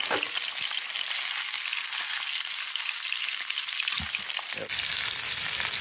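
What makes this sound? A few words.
frying fish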